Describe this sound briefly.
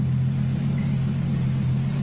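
Turbocharged Toyota Supra engine on a chassis dyno making a full-throttle pull worth 959 horsepower at the wheels.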